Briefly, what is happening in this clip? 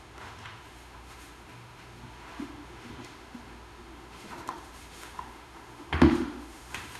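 Plastic wrapping bag rustling and crinkling as a boxed item is handled.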